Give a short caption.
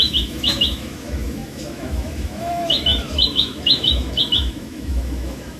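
A small bird calling with short, high chirps, each one doubled, in two quick runs.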